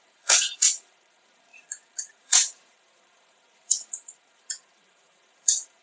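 Computer keyboard typing: about ten sparse, irregular key clicks, a few louder than the rest.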